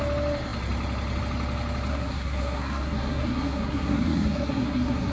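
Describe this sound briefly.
Truck-mounted forklift's engine running steadily at low speed while it carries a pallet of concrete blocks.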